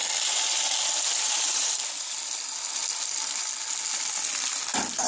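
Shredded cabbage, egg and sardine omelet mixture poured into hot olive oil in a stainless steel frying pan, sizzling loudly as it hits the oil and settling to a steadier, softer sizzle after about two seconds.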